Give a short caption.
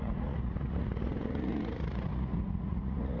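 Onboard sound of a 250 cc four-stroke single-cylinder motocross bike, its engine revving up and down through the gears while riding a dirt trail, with wind rushing over the microphone.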